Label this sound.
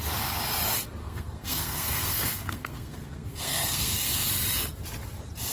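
breathing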